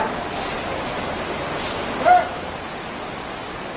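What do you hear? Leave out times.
Steady rush of river water flowing around a herd of wading elephants.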